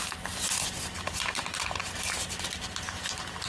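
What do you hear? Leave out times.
A sheet of origami paper crinkling and rustling as it is folded and creased by hand, with many small irregular crackles throughout.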